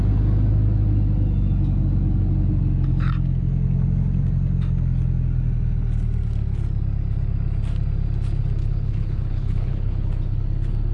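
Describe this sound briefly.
Heavily loaded Thaco Foland truck's diesel engine labouring at low speed, its revs rising and falling, with a thin high whine that glides up and down.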